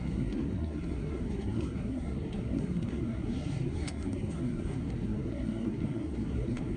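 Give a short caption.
Cabin noise of a flydubai Boeing 737 rolling along the runway after landing: a loud, steady rumble of engines and wheels with a constant hum.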